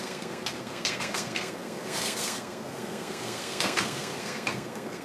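Paper wrapping of a bagged fire log crackling and rustling as it catches alight, with irregular sharp crackles and clicks over a faint steady hiss; the loudest come near the start.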